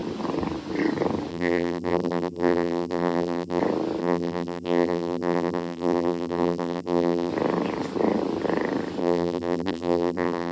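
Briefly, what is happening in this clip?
A grey tabby kitten purring steadily while being stroked, content and relaxed.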